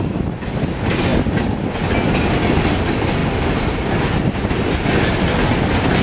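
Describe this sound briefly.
Coal train's freight cars rolling past at low speed, a steady rumble with steel wheels clicking over the rail joints.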